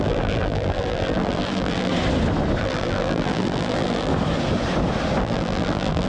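Hovering helicopter's rotor noise and downwash rushing over the microphone: a loud, steady noise as the hoist lifts off.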